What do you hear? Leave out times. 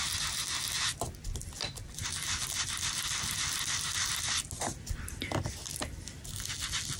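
Foam ink-blending dauber rubbed and dabbed over cardstock, laying on ink.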